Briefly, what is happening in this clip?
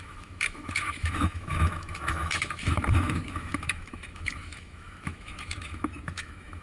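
Roller hockey play heard through a goalie's helmet-mounted GoPro: inline skate wheels rolling on a concrete rink, with scattered sharp clacks of sticks and puck.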